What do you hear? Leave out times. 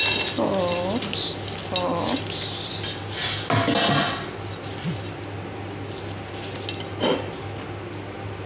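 Fries being tipped out of a perforated fryer basket onto a paper-lined plate: clattering knocks of the basket against the plate and cookware.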